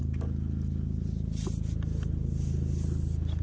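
Steady low engine hum with a fast, even pulse, with a few light clicks on top.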